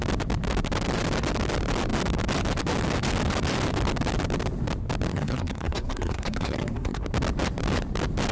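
Wind rushing over a microphone held out of a moving passenger train's window, mixed with the train's running noise: a steady noise broken by brief dips, a little quieter near the end.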